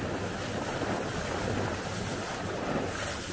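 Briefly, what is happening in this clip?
Wind buffeting the microphone over water rushing and splashing along the hull of a moving boat, with a low steady hum underneath.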